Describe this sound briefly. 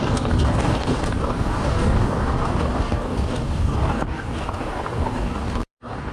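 Mountain bike riding over a rough trail: steady tyre roll and rattle with wind rushing over the camera microphone.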